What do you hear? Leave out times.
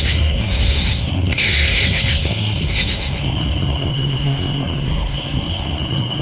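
Dusk insect chorus: a steady high cricket trill.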